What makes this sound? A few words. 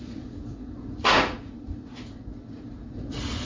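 water tap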